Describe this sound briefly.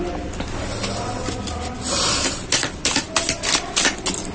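Tarot deck being shuffled by hand, faint.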